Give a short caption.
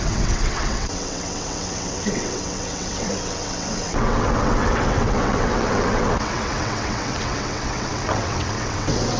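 Summer outdoor ambience with a steady high insect drone.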